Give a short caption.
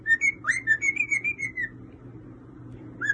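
Cockatiel whistling.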